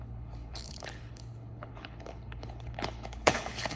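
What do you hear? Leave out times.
Plastic window tint film crinkling and crackling as a sheet is handled and pressed against a car window.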